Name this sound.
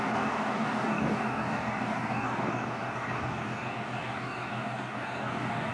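diesel engine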